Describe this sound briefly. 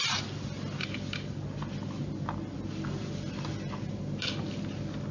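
Kitchen handling noises over a steady low hum.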